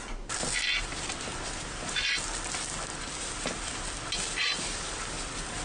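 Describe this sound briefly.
Wild boar meat skewers sizzling over hot charcoal.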